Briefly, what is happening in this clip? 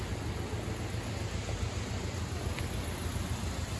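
Steady city street noise of motor traffic running past, with a low rumble underneath.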